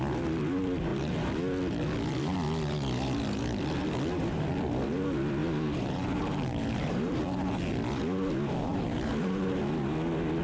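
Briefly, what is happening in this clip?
A race quad's engine heard from onboard, revving hard and falling back over and over as the pitch climbs and drops through the gears and corners.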